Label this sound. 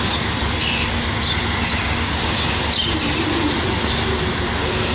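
bird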